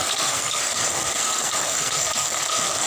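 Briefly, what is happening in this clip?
Water gushing steadily from a tube-well outlet pipe into a concrete basin, with the old diesel engine that drives the pump running underneath.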